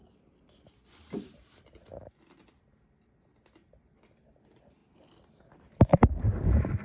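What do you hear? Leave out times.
A clear plastic bag crinkling and rustling in bursts as granola clusters are poured from it into a ceramic bowl, with small clinks as pieces land.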